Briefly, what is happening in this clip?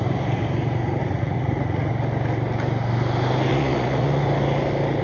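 Motorcycle engine running steadily while riding along a road, with tyre and traffic noise.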